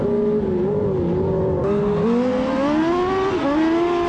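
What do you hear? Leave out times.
A 600cc micro sprint's motorcycle-type engine, heard from the car's onboard camera, revving up and down as it races through the corners of a dirt track.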